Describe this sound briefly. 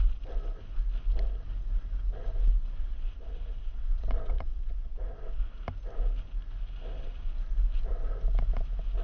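Wind buffeting the microphone of a helmet camera on a fast downhill mountain bike descent, with tyre rumble on dirt and the bike rattling, with several sharp knocks over bumps.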